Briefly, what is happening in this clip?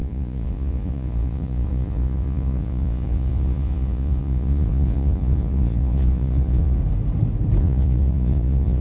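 Car driving along a country road, heard from inside the cabin.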